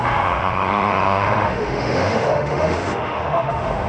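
Engines of several classic motocross bikes running on the track together, their pitches overlapping and rising and falling as the riders work the throttle.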